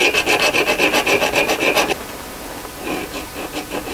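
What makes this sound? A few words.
hand file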